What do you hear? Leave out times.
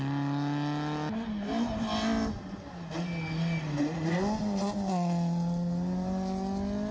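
Rally car engines revving hard through a hairpin. The engine note climbs and drops again and again as the cars brake, change gear and accelerate out of the corner.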